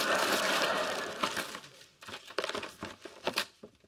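Gift wrapping paper being torn and crumpled as a present is unwrapped. A dense rustle over the first second or so, then a run of separate crinkles that thin out and fade.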